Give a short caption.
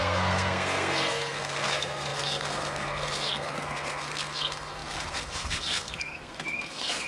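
Motor vehicles passing nearby.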